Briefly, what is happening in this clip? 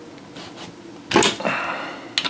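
A 6 mm hex key clicking and clinking in the grip bolt of a Mossberg 500 shotgun as the bolt is loosened and unscrewed.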